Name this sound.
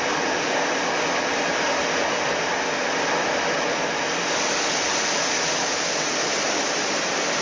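train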